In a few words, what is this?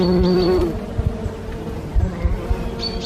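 bumblebee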